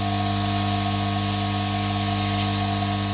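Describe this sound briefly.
Hot air rework gun blowing hot air onto a processor's circuit board: a steady fan hum with an even rushing hiss of air.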